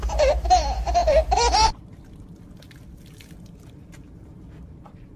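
Loud, high-pitched laughter in quick repeated bursts that cuts off abruptly about two seconds in, followed by a quiet stretch with faint scattered clicks.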